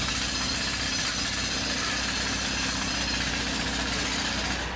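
Loud, steady mechanical noise of a motor running, with a low engine hum underneath, easing off near the end.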